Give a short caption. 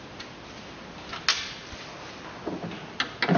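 Scattered knocks, clunks and rustling of parts being handled in a car's engine bay as the coolant expansion tank is unfastened and lifted out.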